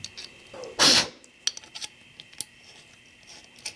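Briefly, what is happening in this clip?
Small metal fuel-line fittings and hand tools clinking and tapping as they are handled and fitted into the ports of a steel fuel tank.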